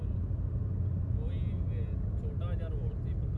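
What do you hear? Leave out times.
A car's engine and tyres giving a steady low rumble, heard from inside the cabin while driving along a road, with voices talking intermittently over it.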